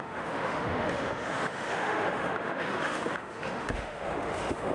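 Ice hockey skate blades scraping and carving on the ice in a steady, busy hiss, with a single sharp knock about four seconds in.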